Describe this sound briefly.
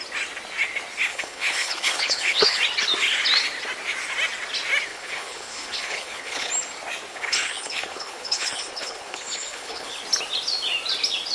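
Wild birds calling and chirping in the background, in repeated bursts of quick chirps.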